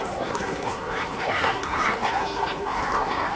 Prague, schoolkids crossing the street
About 160 young children on a school excursion crossing the street with the help of their teachers. Queueing up, they block the crossroads, monumenting for the rights of all future pedestrians.